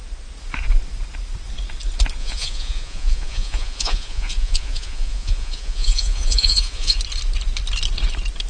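Irregular crunches and clicks of hiking boots stepping on rock and loose stones, busiest in the second half, over a steady low rumble of wind on the camera microphone.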